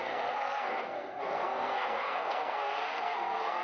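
Rock bouncer buggy's engine revving hard under full load on a steep dirt hillclimb, its pitch wavering up and down as the throttle is worked, with a brief drop about one and a half seconds in.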